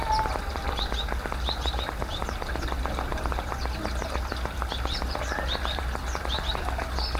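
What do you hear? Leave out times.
Water trickling and splashing from bamboo fountain spouts into a clay bowl and pool.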